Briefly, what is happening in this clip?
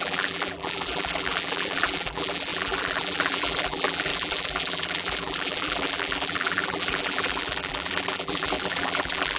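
Crosman DPMS SBR CO2 blowback BB rifle firing steel BBs in a dense, continuous rattle of shots, sped up, with a few brief breaks.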